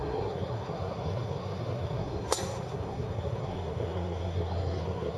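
Driver striking a golf ball off the tee: one sharp crack about two and a half seconds in, over steady background noise.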